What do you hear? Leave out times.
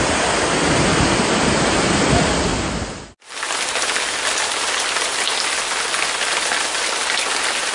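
Waterfall rushing, a steady wash of falling water, with wind buffeting the microphone in gusts.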